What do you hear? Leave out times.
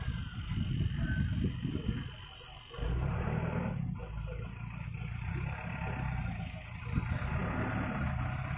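A truck engine running steadily at idle close by, a low rumble.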